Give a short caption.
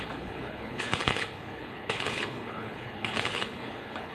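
Stick (arc) welding of thin steel box tube in short spot welds.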